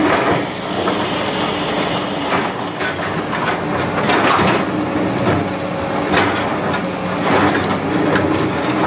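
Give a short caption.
Hyundai 220-9SH hydraulic excavator's diesel engine running under load while its steel bucket scrapes and digs into a rock face, with many irregular crunching knocks and loose rock and sand clattering down the slope.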